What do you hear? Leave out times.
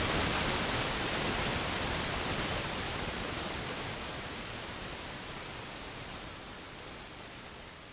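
Steady hiss of static-like noise spread across all pitches.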